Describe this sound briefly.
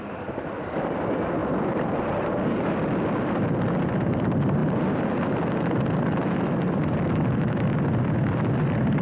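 Air rushing over the microphone of a camera in flight alongside parachutists.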